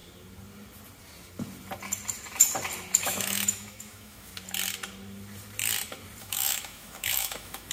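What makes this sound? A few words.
ratchet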